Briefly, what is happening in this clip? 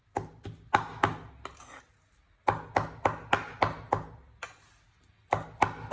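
Cleaver mincing raw pork on a wooden cutting board.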